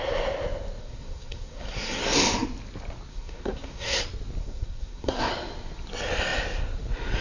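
A woman crying: about five heavy, shaky breaths, gasps and sniffs, one after another.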